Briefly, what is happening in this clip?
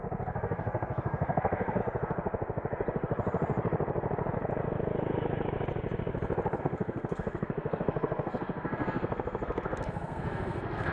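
Chinook tandem-rotor helicopter flying low overhead, its rotors beating rapidly and steadily, growing gradually louder.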